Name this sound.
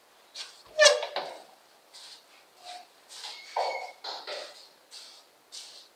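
door hinge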